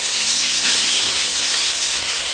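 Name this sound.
frying chicken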